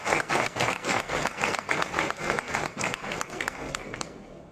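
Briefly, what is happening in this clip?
Audience applauding.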